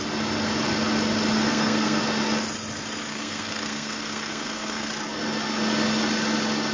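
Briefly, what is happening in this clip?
Bench belt sander running with a steel blade pressed against the belt.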